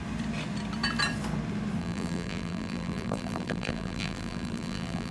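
Ceramic bowl and plate clinking a few times, with chopsticks tapping, as a serving of extra noodles is tipped into the ramen. A steady low hum of the shop runs underneath.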